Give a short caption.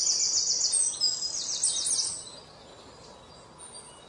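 Small birds singing in two spells of high, rapid trills, with a quieter stretch in between that holds only faint outdoor background noise.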